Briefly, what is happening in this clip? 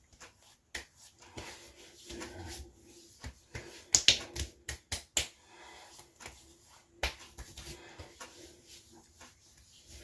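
Hands rubbing aftershave balm into the face and freshly shaved scalp.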